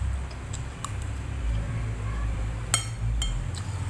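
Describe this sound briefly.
A metal spoon scraping and clinking against a ceramic plate while noodles and rice are scooped up.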